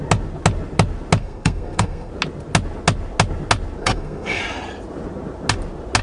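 Hammer blows at a steady three or so a second, driving a nail up through the OSB roof sheathing from inside the attic. The nail marks the centre of the exhaust-fan hole so it can be found from the roof. The blows pause briefly a little past the middle, where there is a short rustle.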